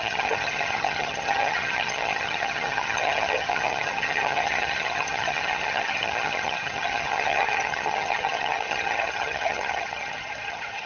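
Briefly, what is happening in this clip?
River water heard through an underwater camera.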